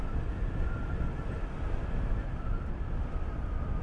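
Motorcycle riding at about 50 km/h: steady wind rumble over the camera's microphone, with the engine running underneath.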